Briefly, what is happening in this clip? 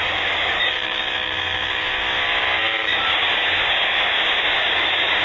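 Dial-up modem handshake. It opens with short bursts of many stacked tones and a steady two-note tone, broken by harsh hiss.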